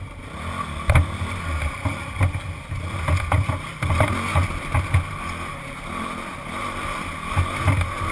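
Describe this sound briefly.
Honda CRF dirt bike engine running under a rider's helmet camera over rocky, sandy trail, with frequent knocks and thumps from the bumps.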